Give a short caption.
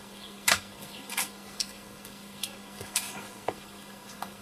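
A few scattered small clicks and taps of a hand tool against the metal chassis and circuit board of a Roberts R600 transistor radio as the new module's mounting tabs are bent over. A steady low hum runs underneath.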